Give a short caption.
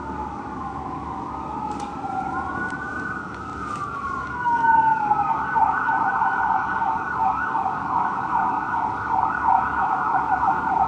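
Fire engine and ladder truck sirens, two sirens wailing out of step, their slow rising and falling sweeps overlapping.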